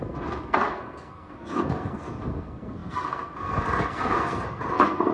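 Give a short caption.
Excavator's demolition shear biting into a steel lattice tower: steel creaking and screeching with several sharp clanks, over the excavator's running engine.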